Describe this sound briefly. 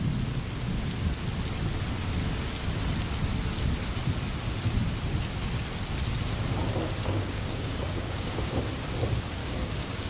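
Steady rain with low rumbling thunder.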